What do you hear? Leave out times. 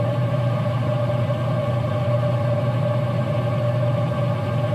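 Pellet grill's combustion fan running during the ignition startup, a steady hum with a faint whine, unchanging throughout, while the ceramic igniter heats the burn pot.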